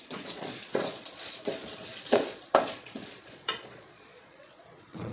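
A metal ladle stirring and scraping puffed rice around an aluminium kadai over a frying tempering of mustard seeds and garlic, in irregular strokes; the stirring thins out in the last second or so.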